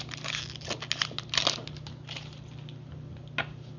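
Foil wrapper of a Magic: The Gathering booster pack crinkling and tearing as it is opened, in a quick run of crackles over the first two seconds, with one more crinkle near the end.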